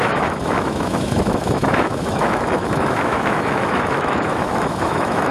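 Small engine-driven water pump running steadily, with wind on the microphone.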